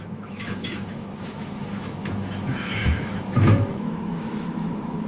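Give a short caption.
A sliding whiteboard panel is pushed along its track with a loud scrape.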